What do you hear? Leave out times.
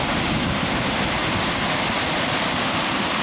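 Tidal bore on the River Nith: the breaking front of the incoming tide churns as foaming white water rushing along a stone quay wall, in a steady loud roar of surf.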